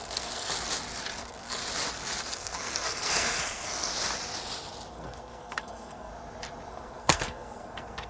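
Plastic wrapping crinkling and rustling as a telescope tripod is pulled out of its bag, dying down about five seconds in. A few light clicks follow, then one sharp knock near the end as the metal tripod is stood on the wooden deck.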